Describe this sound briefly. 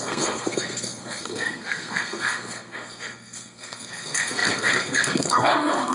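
Two Mexican hairless puppies play fighting, giving irregular yips and barks.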